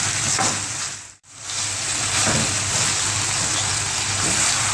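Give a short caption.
Chicken pieces sizzling in a pan of bubbling honey and sesame glaze as they brown, with a wooden spoon now and then scraping and turning them.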